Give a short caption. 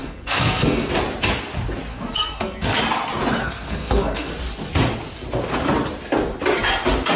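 Kitchen cabinet doors and drawers banging as they are yanked open and knocked about in quick succession, a rapid, irregular series of knocks and bangs.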